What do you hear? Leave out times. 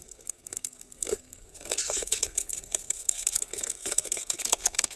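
Small birds feeding at a plastic-bottle feeder: a dense, irregular run of clicks and rustles as beaks peck and crack black sunflower seeds and shift the seeds against the plastic, with wings fluttering now and then.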